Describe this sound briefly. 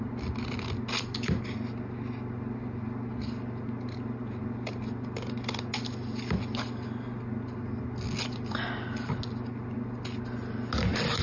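Paper and card being handled and cut with scissors: scattered snips, rustles and light taps.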